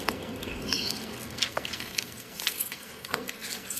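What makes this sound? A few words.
footsteps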